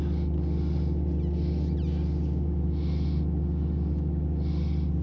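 A steady low machine hum, even and unchanging, with a faint soft hiss coming and going about every second and a half.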